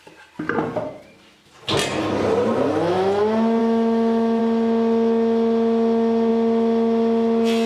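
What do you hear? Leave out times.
Two clunks.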